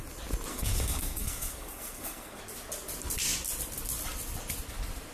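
A Labrador puppy scampering on a tiled floor: a couple of sharp knocks, one about a second in and another past three seconds, among lighter clicks of its paws and claws.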